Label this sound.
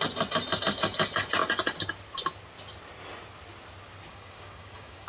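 camp stove refuelling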